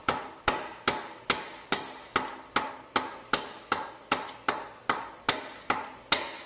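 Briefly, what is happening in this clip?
Rear axle of a Kawasaki ZX6R being tapped through the swingarm and wheel hub with a hammer.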